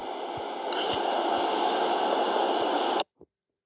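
Steady static hiss, as of a noisy audio feed, with a few faint clicks; it cuts off suddenly a little over three seconds in.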